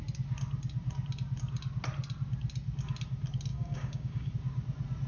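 Gear wrench ratcheting in quick strokes, a run of sharp irregular clicks, over the steady low, fast-pulsing hum of an idling engine.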